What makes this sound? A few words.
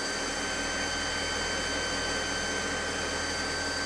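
CNC lathe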